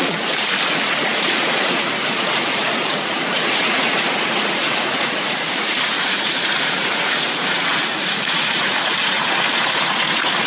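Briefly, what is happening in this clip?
Steady rushing of a swollen, muddy river in flood pouring through rapids and standing waves.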